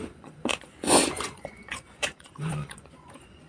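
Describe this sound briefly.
Close-miked eating sounds of a person chewing pork fry and rice: a steady run of irregular wet mouth clicks and smacks, with louder clusters now and then.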